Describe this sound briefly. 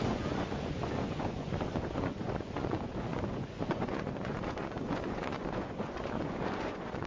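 Steady roar of the American Falls pounding onto the rocks, heard from a tour boat, mixed with the rush of river water and wind buffeting the microphone.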